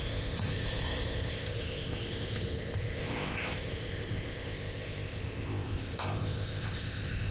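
Low steady electrical hum in a quiet room, with a steady higher tone over it that cuts off about six seconds in. A few faint clicks, the sharpest one as the tone stops.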